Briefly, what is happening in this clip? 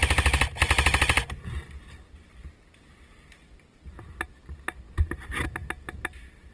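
Airsoft rifle firing about seven full-auto bursts of rapid shots.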